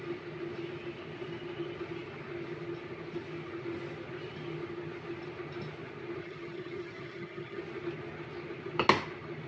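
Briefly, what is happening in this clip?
A wooden hand block rubbed back and forth along the edge of a melamine particle-board door, over a steady low hum.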